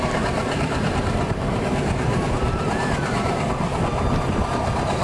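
A moving passenger train heard from an open coach doorway: a steady, loud running rumble of wheels on rails with rushing air, and a faint wavering squeal above it.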